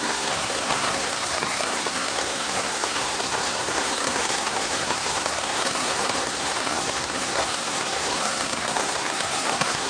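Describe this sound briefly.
Steady rain falling: an even, unbroken hiss of many drops that neither builds nor eases.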